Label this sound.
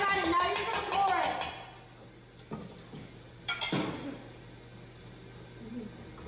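voice and dishes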